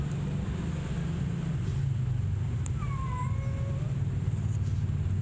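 A kitten mews once, about two and a half seconds in: a short, slightly falling call, just after a small click. A steady low rumble runs underneath.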